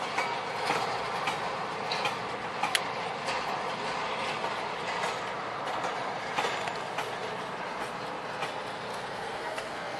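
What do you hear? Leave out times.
Freight train wagons rolling past on the track.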